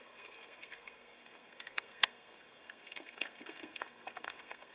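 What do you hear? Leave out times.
A cat crunching dry kibble from a metal bowl: faint, scattered crunches and clicks in irregular clusters.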